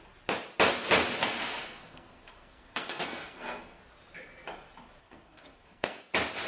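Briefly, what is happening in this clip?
Hammer blows on a steel bushing driver, knocking an old bushing out of a 62TE automatic transmission part: a dozen or so sharp metal strikes at an uneven pace, some ringing briefly.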